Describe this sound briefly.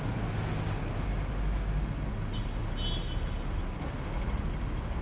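Hong Kong double-decker tram running along its street track, heard from the upper deck: a steady rumble of steel wheels on rails and motor hum, mixed with surrounding bus and road traffic.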